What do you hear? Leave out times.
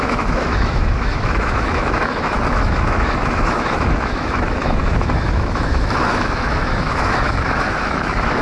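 Enduro mountain bike riding down a trail, with wind rushing over the microphone. The tyres and bike make a steady rolling rattle, with small knocks throughout.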